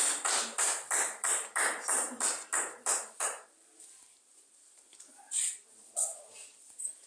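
Hand clapping in a steady rhythm, about three claps a second, stopping about three seconds in, followed by a few scattered claps.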